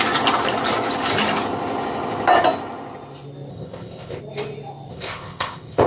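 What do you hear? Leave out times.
Water poured from a steel vessel into a stainless steel bowl of dry soya chunks.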